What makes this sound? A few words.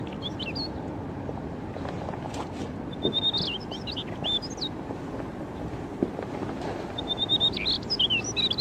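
bird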